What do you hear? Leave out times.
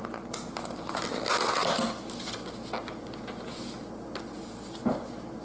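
Clear plastic bag of soft-plastic swimbaits being handled and opened, giving scattered crinkles, rustles and small clicks as baits are taken out of it.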